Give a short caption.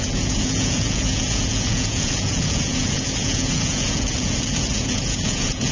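Steady noise inside a car driving in heavy rain: rain hitting the windshield and roof over engine and tyre noise on the wet road.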